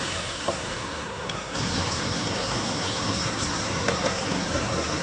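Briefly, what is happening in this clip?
Pork cubes sizzling in a pot as they are stirred, over a steady background hum.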